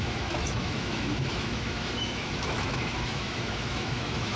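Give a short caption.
Brunswick A-2 bowling pinsetter running as it sets a fresh rack of ten pins: a steady, quiet mechanical hum broken by a few clunks.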